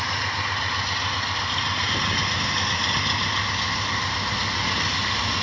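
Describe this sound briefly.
Amtrak GE Genesis P42DC diesel locomotives pulling a passenger train away from a stop and gaining speed, with a steady low engine drone.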